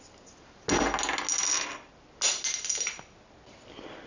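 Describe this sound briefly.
A run of short clatters as hard objects are dropped one after another onto a wooden tabletop, about ten in all.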